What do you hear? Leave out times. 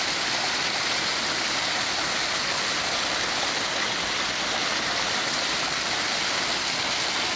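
Small waterfall pouring down a rock face and splashing onto the stones below: a steady, loud rush of falling water heard close up.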